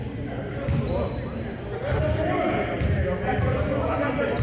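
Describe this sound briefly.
A basketball bouncing on a hardwood gym floor during play, with players' voices and shouts echoing in a large hall.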